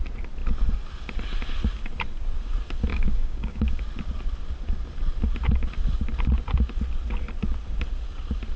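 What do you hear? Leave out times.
Skis turning through heavy spring slush: uneven swishing scrapes as the edges cut the soft snow, with frequent knocks and thumps as the skis hit chunks of chopped snow.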